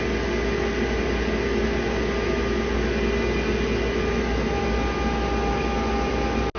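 CNC router spindle running with the dust collector drawing air through the hose: a steady whine over a rushing noise. The sound drops out for an instant near the end.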